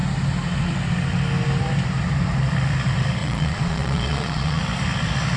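Large farm tractor's diesel engine running steadily as it pulls a trailer across a field: a low, even drone.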